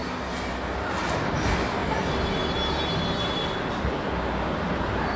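Steady background noise with a low rumble and hiss during a pause between speech, with a short click near the end.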